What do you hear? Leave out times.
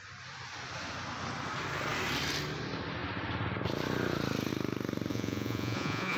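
A motor vehicle approaching and passing close by on the road.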